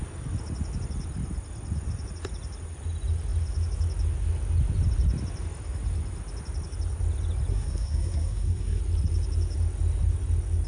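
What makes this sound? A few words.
insects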